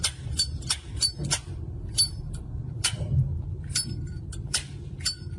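Chrome Zippo windproof lighter's hinged lid repeatedly flicked open and snapped shut: a string of sharp metallic clicks, each with a short bright ring, with a brief pause in the middle.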